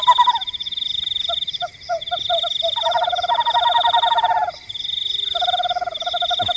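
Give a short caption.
Frogs calling: runs of quick repeated notes alternating with longer rattling trills, in several bouts.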